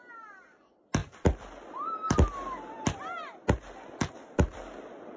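Aerial fireworks launching and bursting: about seven sharp bangs come in quick, uneven succession, starting about a second in.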